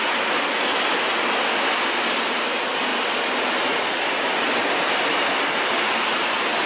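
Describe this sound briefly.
A long freight train of open coal wagons rolling past at speed. The wheels on the rails make a steady, loud rushing noise.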